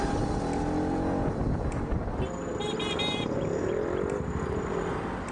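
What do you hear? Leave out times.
Bajaj Pulsar RS 200 motorcycle engine running under way, its pitch rising and falling several times as the rider opens and closes the throttle.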